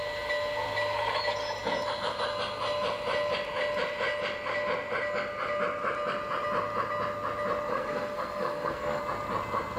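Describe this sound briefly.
Onboard sound system of an O-scale model Norfolk & Western Y6b articulated steam locomotive working hard under a coal train: steady rhythmic steam chuffing.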